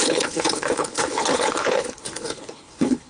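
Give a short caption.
Small metal parts and hand tools clinking and rattling as they are rummaged through and sorted in a box. There are scattered clinks.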